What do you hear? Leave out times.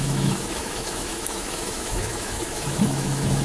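Chicken simmering and sizzling in a pot of tomato and spices, wet and bubbling as the meat gives off its juices, with a few light clicks.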